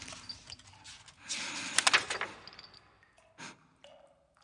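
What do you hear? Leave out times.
Horror-film foley of scattered clicks and scrapes.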